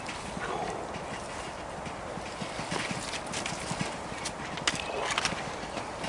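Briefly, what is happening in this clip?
Magnet-fishing rope hauled in by hand and a metal catch dragged up through the reeds at the water's edge.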